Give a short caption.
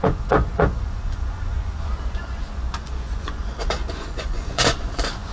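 A crucible of freshly melted copper being knocked to shake out leftover dross and copper.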